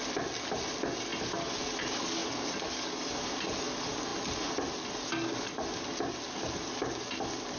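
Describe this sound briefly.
Chopped onions and shallots frying in hot oil in a stainless steel pan, a steady sizzle, with the spatula scraping and knocking against the pan at irregular moments as they are stirred.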